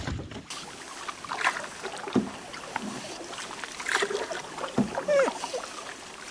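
Canoe paddling on a calm river: paddle strokes in the water with a few light knocks against the canoe. This follows a second of low rumble that cuts off abruptly.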